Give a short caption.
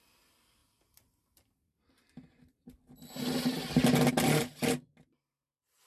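Cordless drill-driver running as it drives a screw up into the ceiling air-conditioner assembly.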